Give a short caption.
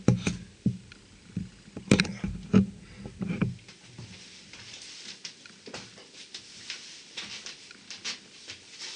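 Handling and movement noises close to the microphone.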